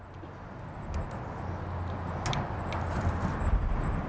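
Low steady rumble of a vehicle engine running, slowly growing louder, with a few small metallic clicks of brass hose fittings being handled as the assembly is coupled to a tyre valve stem.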